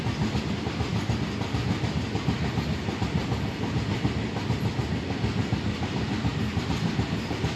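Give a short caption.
Goods train of loaded open-top freight wagons rolling past: a steady rumble of wheels with clickety-clack over the rail joints.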